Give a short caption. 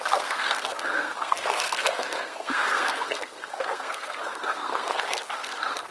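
Shallow marsh water swishing and sloshing in uneven surges as someone moves through it.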